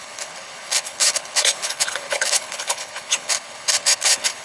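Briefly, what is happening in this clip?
Small hard clicks and taps of a mobile phone's parts being handled and fitted together during reassembly.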